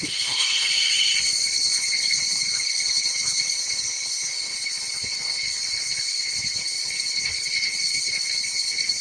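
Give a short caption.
Steady chorus of insects, a continuous high-pitched drone at several pitches at once.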